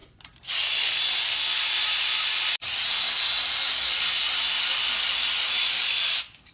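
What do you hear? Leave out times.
Cordless electric ratchet with a 14 mm socket spinning out brake caliper mounting bolts: a few light clicks as the socket goes on.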